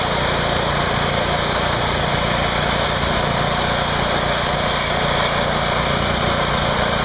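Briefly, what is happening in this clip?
Small gasoline engine of a 2500 psi pressure washer running steadily, with the hiss of its high-pressure water spray striking a Tesla turbine's disk.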